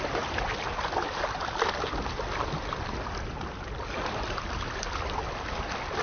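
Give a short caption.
Small waves lapping and splashing against shoreline rocks: a steady wash of water full of small irregular splashes.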